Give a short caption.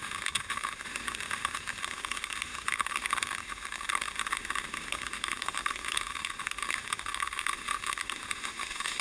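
Dirt bike ridden over a rough, muddy trail, heard from a camera mounted on the rider. A constant clatter of sharp knocks and rattles covers a faint engine note that shifts in pitch now and then.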